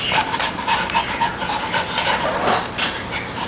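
Two small dogs, a Maltese-poodle mix and a Pekingese–Shih-Tzu mix, panting in quick short breaths as they wrestle in play, with light scuffling. A louder vocal sound starts right at the end.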